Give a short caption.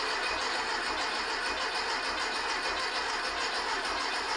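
Starter cranking a freshly rebuilt 1835cc air-cooled VW flat-four without it firing, turning it over to build oil pressure.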